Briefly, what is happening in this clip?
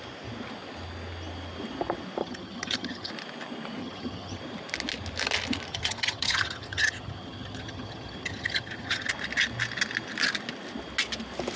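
Egg being cracked and added to a chopped mushroom mixture: scattered light clicks and taps.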